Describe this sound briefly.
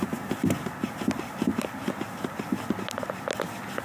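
A Cole Haan shoe pumping a car's accelerator pedal.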